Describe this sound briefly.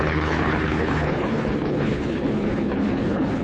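Motorcycle with a loudened exhaust, riding at a steady speed.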